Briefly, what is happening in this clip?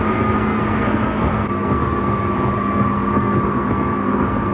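Tobu 9000 series electric train running, a steady rumble with a steady motor whine.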